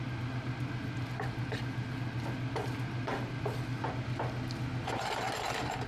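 Wooden spoon stirring and tossing linguine through a creamy egg sauce in a nonstick frying pan. Scattered taps of the spoon against the pan, with a denser spell of wet stirring about four and a half seconds in.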